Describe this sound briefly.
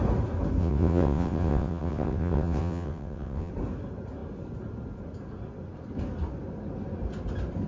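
A St. Charles line streetcar, a 1920s Perley Thompson car, running along its track, heard from aboard: a steady low rumble of wheels on rail with scattered clicks and rattles.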